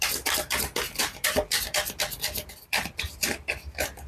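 A tarot deck being shuffled by hand, cards passed from one hand to the other: a quick run of light card slaps and flicks, several a second.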